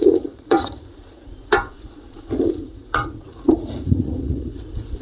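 Long wooden spoon stirring chunks of beef fat frying down into tallow in an aluminium pot, scraping and knocking against the pot about once a second, with the fat sizzling. The stirring keeps the fat from sticking and burning.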